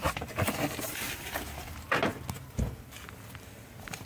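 Light clicks and knocks of a car's plastic interior door trim panel being handled after it has been unclipped, with one sharper knock about two seconds in.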